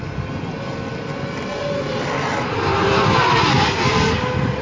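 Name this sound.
drone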